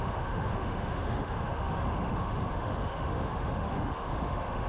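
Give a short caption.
Passenger train running at speed, heard from an open carriage window: a steady rumble of wheels and train noise with wind buffeting the microphone.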